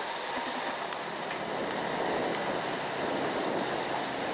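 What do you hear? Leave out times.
JCB JS205 excavator's diesel engine working at a distance: a steady drone under a hazy rushing noise.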